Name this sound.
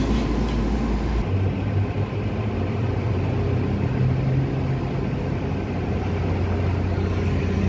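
truck engine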